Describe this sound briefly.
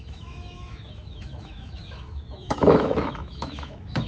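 Chickens clucking and a rooster crowing. Water splashes and sloshes in a plastic bowl as cauliflower florets are washed by hand, with a few louder knocks or splashes.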